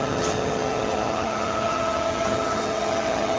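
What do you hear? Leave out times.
Steady machine drone holding several steady pitched tones.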